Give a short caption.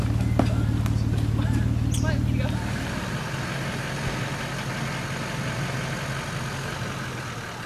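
Off-road 4WD engines running at crawling speed.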